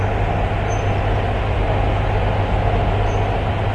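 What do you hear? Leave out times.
Steady low drone of a running vehicle.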